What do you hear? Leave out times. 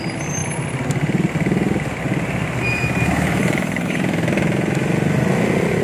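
Street traffic: motorcycle and other vehicle engines running close by, a steady low engine hum with vehicles passing.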